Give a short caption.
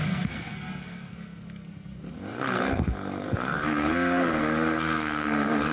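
Small high-revving engines racing, their pitch rising and falling over and over as they rev, brake and accelerate, fading briefly a few times.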